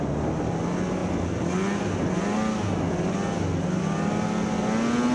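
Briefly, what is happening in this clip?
Snowmobile engine running and revving.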